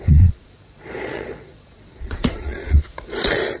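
Soft breathing with a few light knocks and clicks as a plastic hubcap is handled and turned over.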